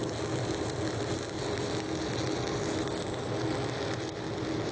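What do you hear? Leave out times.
Stick (shielded metal arc) welding: the arc of a burning electrode rod laying a fill pass in a beveled open-root joint on 3/8-inch steel plate, giving a steady loud crackle and sizzle.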